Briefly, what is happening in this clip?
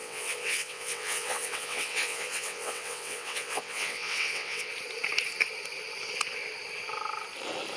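Outdoor ambience of steady insect chirping over a low hum.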